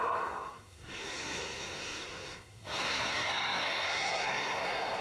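A woman breathing slowly and audibly. One breath fades out about a second in, a softer breath follows, and a longer, louder breath starts about three seconds in.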